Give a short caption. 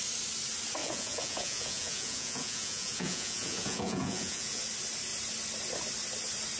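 Scattered knocks and clunks of household items being handled at a kitchen sink and countertop.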